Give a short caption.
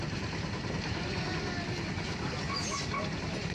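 An engine running steadily with a low hum.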